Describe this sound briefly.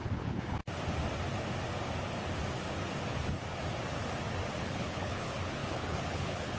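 Steady rush of water pouring over a dam spillway and tumbling through the rocks below.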